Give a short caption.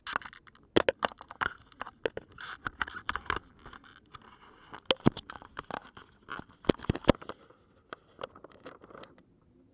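Handling noise of a small action camera being moved and fixed in place: scraping and rubbing against its body, broken by many sharp knocks and clicks.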